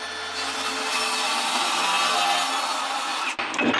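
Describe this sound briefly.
DeWalt circular saw cutting through half-inch plywood along a straight edge.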